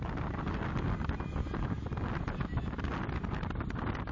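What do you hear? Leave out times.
Steady wind rushing over the microphone of a camera carried on a moving vehicle, with the vehicle's running and road noise underneath.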